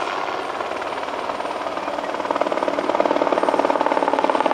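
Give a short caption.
Syton AH-130 light helicopter flying past, its rotor and engine making a steady beating drone.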